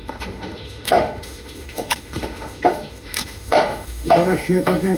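Raw chicken pieces dropped by hand one after another into a steel bowl of spice paste: about six separate wet slapping thuds.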